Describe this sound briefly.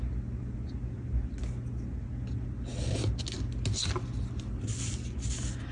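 Pencil drawing along a clear plastic ruler on paper.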